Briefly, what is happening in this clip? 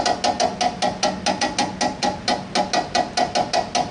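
The sawmill head's height adjustment ratcheting as the blade is raised.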